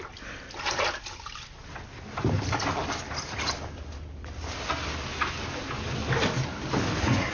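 Wet cleaning sounds: irregular scrubbing and wiping strokes of a gloved hand working over a wooden desktop, with small splashy, watery noises.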